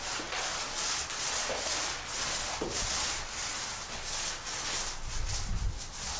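Paint roller on an extension pole rolled up and down a rough concrete wall, a quick run of scratchy swishes with each stroke as the first coat of white paint goes on.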